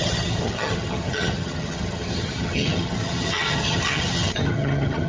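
A handful of sharp clinks and knocks of steel dishes and utensils being handled, over a steady low hum.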